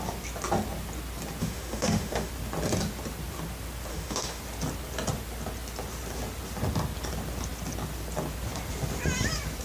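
Irregular soft taps and knocks as a tabby cat comes down the stairs and onto a couch while the phone filming it is moved and handled, with a short wavering sound near the end.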